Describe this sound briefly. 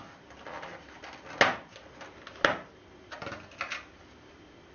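Thin clear plastic lid of a takeout sushi tray crackling and clicking as it is unclipped from the black plastic base and lifted off.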